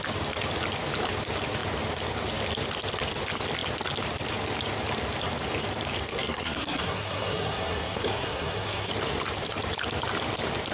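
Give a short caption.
Dog lapping brothy soup from a bowl: wet tongue slurps and clicks at irregular intervals, with short pauses, over a steady hiss.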